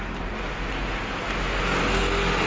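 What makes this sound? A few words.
screwdriver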